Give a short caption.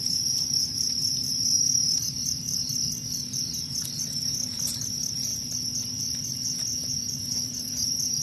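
Many farmed crickets chirping together in a steady, fast-pulsing trill, with a low steady hum beneath.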